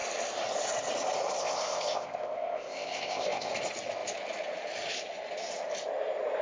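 Steam wand of a commercial stainless-steel espresso coffee maker blowing steam into a jug of milk, sugar and coffee to froth it: a steady loud hiss and rumble. The sharper part of the hiss drops back about two seconds in.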